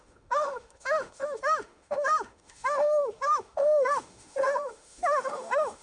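Coonhounds barking steadily, short rising-and-falling barks about two a second, coming quicker and bunched together near the end.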